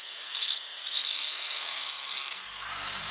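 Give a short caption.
Handheld angle grinder with a diamond disc grinding into granite: a high whine over gritty grinding noise that keeps dipping and coming back as the disc is worked over the stone.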